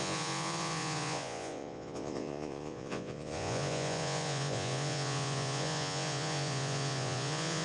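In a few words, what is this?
chainsaw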